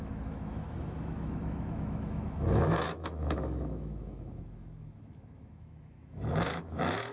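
2016 Ford F-150's 5.0 L Coyote V8, straight-piped with the muffler and tailpipe cut off and the resonator and stock converters kept, idling and then blipped twice, about two and a half seconds in and again near the end. Each rev climbs and drops back to idle with a few sharp pops.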